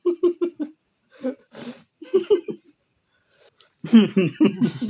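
Men laughing: a quick run of 'ha-ha' laughter at the start, a short breathy sound about two seconds in, and more laughing and voice near the end.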